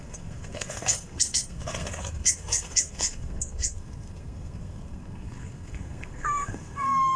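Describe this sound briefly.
Kittens meowing.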